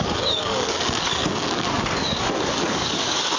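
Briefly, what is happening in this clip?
Fireworks display going off without a break: a dense, steady crackle of many small pops and bangs.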